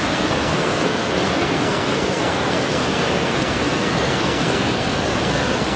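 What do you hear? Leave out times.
Ocean surf breaking and washing over rocks.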